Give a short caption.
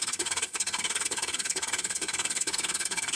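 1975 Rolls-Royce 6.75-litre V8 with twin SU carburettors running steadily, heard close up in the open engine bay, under a steady high-pitched hiss that is the loudest part of the sound.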